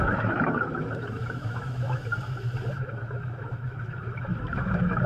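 Underwater bubbling: a steady stream of bubbles gurgling, heard as a continuous watery hiss over a low rumble.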